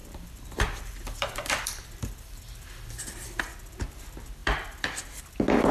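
Light plastic taps and clicks of a Memento ink pad being dabbed onto a clear photopolymer stamp on an acrylic block, a dozen or so scattered knocks with a louder clatter near the end.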